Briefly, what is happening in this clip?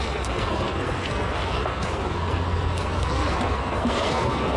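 River current flowing steadily, an even rushing water sound with light scattered ticks.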